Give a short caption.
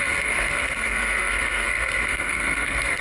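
Race car engine running hard at racing speed, heard from inside the cockpit: a loud, steady drone whose pitch rises and falls slightly again and again.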